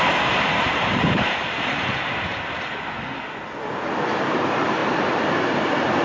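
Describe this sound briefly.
Class 390 Pendolino electric train passing close by at speed.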